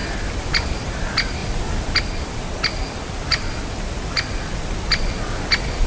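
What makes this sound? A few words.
woodpecker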